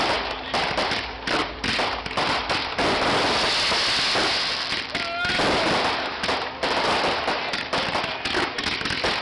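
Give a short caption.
Pyrotechnic fireworks display: a dense, continuous barrage of launches, bangs and crackling from shells and comets being fired, loud throughout.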